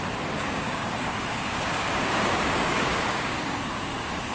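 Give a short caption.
Surf breaking and washing up a sandy beach.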